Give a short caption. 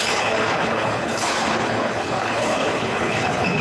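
Sports-hall ambience of a badminton hall.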